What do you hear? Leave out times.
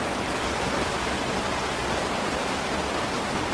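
Steady, loud rushing noise, even and unbroken, that covers everything else.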